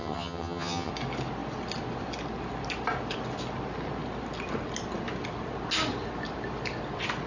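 Close-up eating sounds of grilled chicken eaten by hand: scattered wet smacks and clicks of chewing and fingers pulling the meat apart, the loudest about five and a half seconds in.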